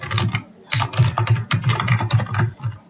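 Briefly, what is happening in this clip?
Computer keyboard typing in quick runs of keystrokes, broken by short pauses.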